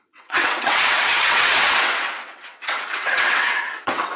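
Thin plasma-cut steel sheets scraping and clattering against each other as one is pulled out of a pile: a long loud scrape starting about half a second in, a shorter one near three seconds, and a sharp knock near the end.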